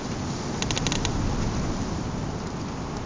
Utena, Lithuania, bush in wind - bush in wind
creaking bush in spring wind